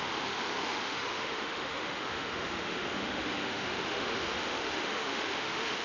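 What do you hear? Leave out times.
Ocean surf breaking on a beach: a steady wash of waves with no pause.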